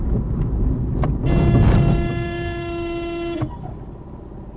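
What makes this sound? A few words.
car horn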